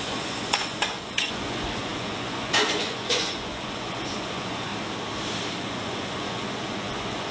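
Metal pans and utensils knocking and clinking on a commercial gas range: a few sharp knocks in the first second and a half, two more about three seconds in and one near the end, over steady kitchen noise.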